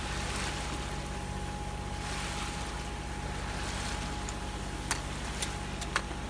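A sailing yacht's engine running steadily while motoring through calm water, with a faint steady whine above it. A few light clicks come in the second half.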